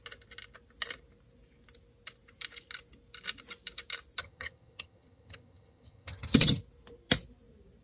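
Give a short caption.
Small scattered clicks and taps of a Spyderco folding knife's handle parts and screws being handled and fitted during reassembly.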